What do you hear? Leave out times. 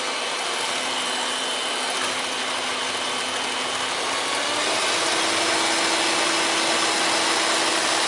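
Electric hand mixer whipping heavy cream in a glass measuring cup.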